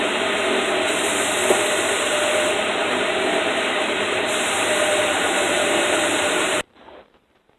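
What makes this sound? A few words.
belt grinder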